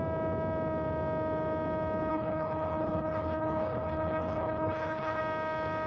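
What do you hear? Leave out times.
An RC flying wing's pusher propeller and motor in flight, heard from on board: a steady whine with many overtones.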